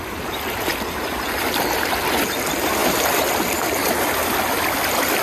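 Shallow river water rushing and splashing around legs as someone wades through it, growing steadily louder.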